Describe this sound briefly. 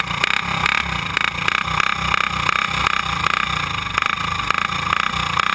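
Single-cylinder racing-kart engines running.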